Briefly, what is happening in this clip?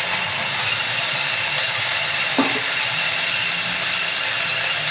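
Option-O Lagom P64 coffee grinder with SSP Red Speed High Uniformity burrs grinding a 20 g dose of coffee beans at an espresso setting.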